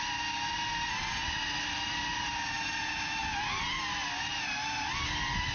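Brushless motors of a GEPRC CineLog35 ducted FPV cinewhoop whining steadily in flight, the pitch rising briefly twice with throttle in the second half.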